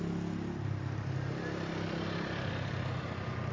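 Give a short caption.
Motor vehicle engine running close by and pulling away.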